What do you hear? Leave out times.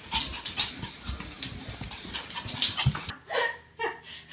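A dog panting in quick rhythmic breaths.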